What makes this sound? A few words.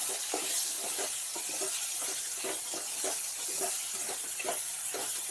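frying food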